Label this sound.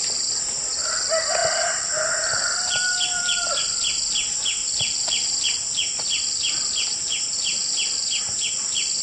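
rooster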